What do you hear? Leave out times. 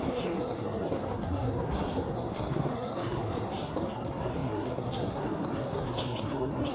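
Steady rush of flowing creek water, with small birds chirping repeatedly over it.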